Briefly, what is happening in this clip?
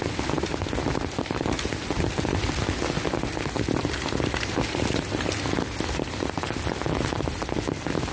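Heavy rain falling steadily, with a dense close patter of drops.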